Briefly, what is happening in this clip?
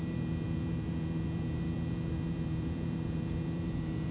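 Boeing 737 jet engines and the rush of air heard inside the cabin during the climb after takeoff: a loud, steady drone with a few steady hums running through it.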